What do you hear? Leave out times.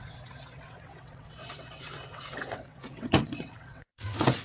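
Kitchen food-preparation handling noises.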